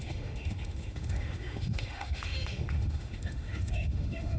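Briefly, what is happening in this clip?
A horse galloping on a soft dirt arena, its hoofbeats coming as irregular dull thuds over a steady low rumble, with voices in the background.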